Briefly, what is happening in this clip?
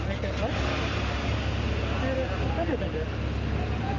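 A steady low hum of a car engine idling close by, over street traffic, with low voices talking.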